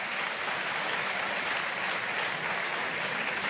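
A large audience applauding steadily in a big hall.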